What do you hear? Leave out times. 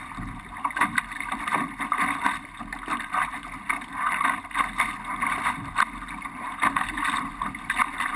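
Laser dinghy's hull planing through choppy water: a steady rush of water with uneven splashes of spray and chop against the hull, and wind buffeting the microphone.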